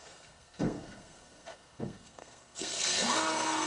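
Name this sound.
condensate pump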